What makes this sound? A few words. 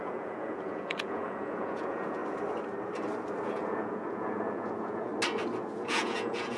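file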